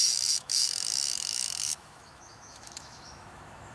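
A fishing reel's clicker buzzing as line pays out, in two runs with a brief break about half a second in, stopping about two seconds in. A low steady hum from the boat's motor runs underneath.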